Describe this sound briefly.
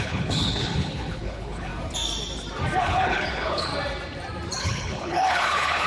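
A basketball bouncing on a hardwood gym floor during play, with players' and spectators' voices calling out in the echoing gym.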